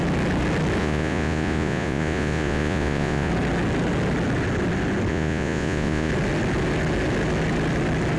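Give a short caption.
Go-kart engine running continuously at racing speed, loud and steady, heard from on board the kart. Its low pitch shifts slightly up and down as the kart works through the corners.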